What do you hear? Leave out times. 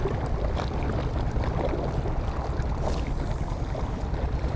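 A steady low outdoor rumble.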